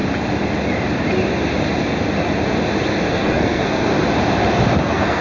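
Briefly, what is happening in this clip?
Wind blowing across the microphone: a steady rushing noise.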